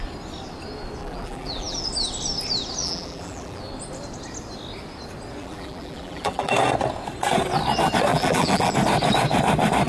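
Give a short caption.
Tomatoes rubbed on a small metal hand grater into a steel bowl.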